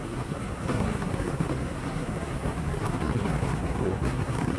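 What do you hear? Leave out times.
Kawasaki Versys 650's parallel-twin engine running while the bike is under way, mixed with wind rushing over the microphone.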